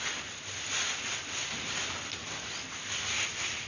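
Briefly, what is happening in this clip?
Domestic chickens clucking in a wire pen as they feed on scattered rice.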